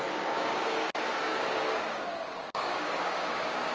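Small motor-driven propeller of an airship gondola's thrust-vectoring unit running with a steady airy whir, with two very brief dropouts, about a second in and near three seconds.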